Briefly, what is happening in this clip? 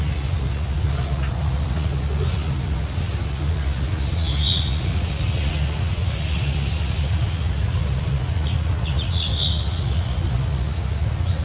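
Outdoor ambience.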